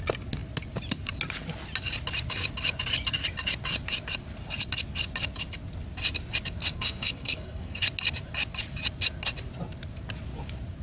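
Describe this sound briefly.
Thin wooden sticks clicking and knocking against one another as they are handled and laid out by hand, in quick runs of sharp clicks with short pauses between.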